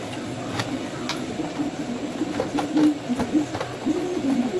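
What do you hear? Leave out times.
Scattered sharp clicks and taps as cables are handled and pushed into the connectors of a wall-mounted monitor, over a steady low cooing of birds.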